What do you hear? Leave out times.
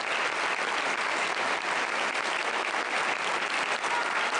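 Sustained audience applause, a dense, steady clatter of many hands clapping.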